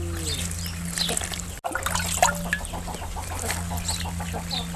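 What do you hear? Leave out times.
Hens clucking on and off, with small birds chirping in the background and a low steady hum underneath.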